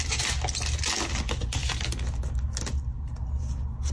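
Foil Pokémon booster pack wrapper crinkling as cards are pulled out by hand, with a few sharp crackles in the first two seconds, then quieter rustling and a small click near the end.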